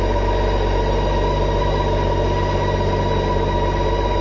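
BMW K1600B's inline-six engine running steadily at low revs as the motorcycle rolls slowly away.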